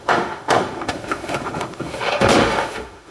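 A screwdriver turns the screws out of a sheet-metal breaker-panel cover, then the steel cover is knocked and pulled free. There are a few sharp metallic knocks, the loudest about two and a half seconds in.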